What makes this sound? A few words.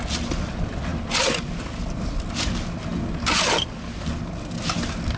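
shovel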